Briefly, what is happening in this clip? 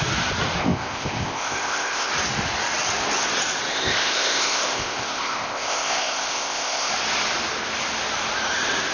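RC cars, among them a Traxxas Slash short-course truck, running on an indoor dirt track: a steady noise of motors and tyres on the dirt, with a few knocks.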